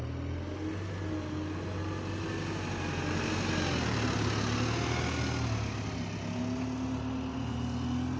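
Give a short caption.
Alexander Dennis Enviro200 (E20D) single-deck bus idling with a steady low hum.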